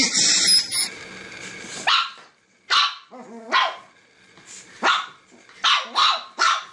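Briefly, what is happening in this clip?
Pug puppy barking.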